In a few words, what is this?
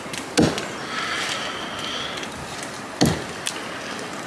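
chopping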